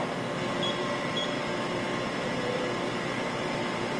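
Mori Seiki NL-2500 CNC lathe moving its tool turret along the Z axis: a steady machine hum with faint steady whining tones. A brief knock comes right at the start, and two short high beeps follow about a second in.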